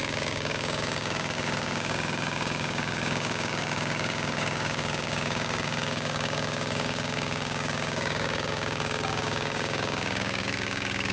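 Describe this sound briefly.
Caterpillar D8 bulldozer's pony motor, the small starting engine, running steadily with a rattly, knocking beat.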